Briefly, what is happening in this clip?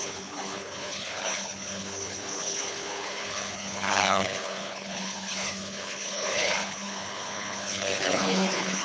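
Gaui X4 II electric RC helicopter in flight: a steady rotor drone with a motor whine, its pitch rising and falling again and again as it manoeuvres and passes by.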